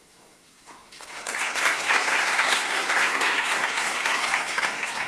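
An audience applauding in a lecture hall, starting after about a second and a half of near quiet and building quickly to a steady round of clapping.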